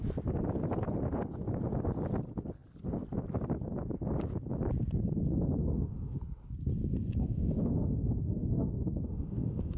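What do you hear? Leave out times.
Wind buffeting the microphone outdoors: a loud, uneven low rumble that drops away for moments several times.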